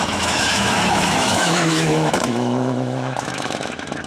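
Mitsubishi Lancer Evolution rally car's turbocharged four-cylinder engine running loud as the car comes close and passes. A steady engine note drops sharply to a lower pitch about halfway through, and the sound then fades as the car drives away.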